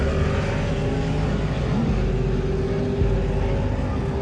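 Sportbike engines idling close by, with a brief short rev about two seconds in.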